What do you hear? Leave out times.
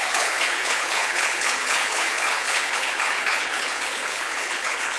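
Theatre audience applauding.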